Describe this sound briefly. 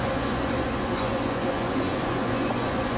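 Cincinnati-Milacron 18C slant-bed CNC turning center running under power: a steady machine hum with a few held tones that neither rise nor fall.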